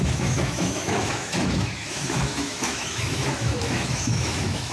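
Radio-controlled 2WD short-course trucks racing on a carpet track: motor whine and tyre noise, with a series of sharp knocks as trucks land jumps and hit the track borders.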